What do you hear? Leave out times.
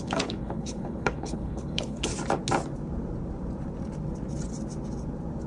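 Acrylic paint marker tip scratching and dabbing on card, with scattered short taps and clicks.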